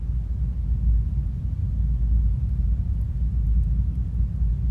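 Birch-log fire burning with a steady low rumble of flame and a few faint crackles.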